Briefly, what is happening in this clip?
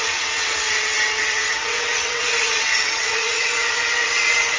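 Angle grinder running steadily as it grinds down a large, lumpy weld bead on a motorcycle sissy bar: a held motor whine over a grinding hiss, its pitch wavering slightly as he works.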